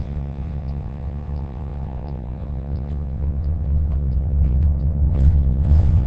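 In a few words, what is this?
car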